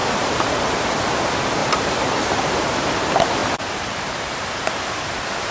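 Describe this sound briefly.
Steady rushing of a forest waterfall.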